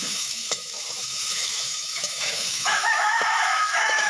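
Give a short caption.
Fish pieces sizzling in masala in a steel kadai, with a steel spatula scraping and clicking against the pan.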